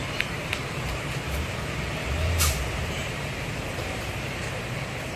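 Heavy diesel engines of a Kobelco excavator and dump trucks running with a steady low drone, swelling briefly about two seconds in, where a short sharp hiss cuts through.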